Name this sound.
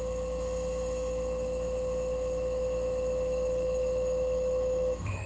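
milling machine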